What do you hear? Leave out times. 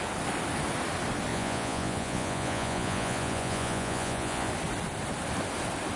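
Lake Superior surf breaking and washing over shoreline rocks in a steady rush of waves, with wind buffeting the microphone.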